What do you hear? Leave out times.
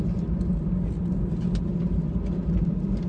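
Cabin noise of an Airbus A320 taxiing, heard from a window seat over the wing: a steady low engine hum and rumble with no change in thrust.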